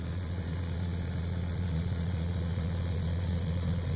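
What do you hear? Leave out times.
Kawasaki Z900RS Cafe's inline-four engine running through an Over Racing GP-Performance aftermarket exhaust, stationary at idle with throttle blips.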